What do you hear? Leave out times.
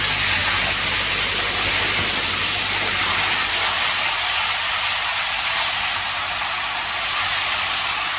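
Steady hiss of water in a koi holding tank, with a low steady hum underneath.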